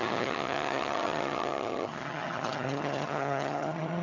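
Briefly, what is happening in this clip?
Citroën Saxo rally car's engine revved hard and let off again and again as it is thrown around a tight course, the pitch climbing and falling with each burst of throttle.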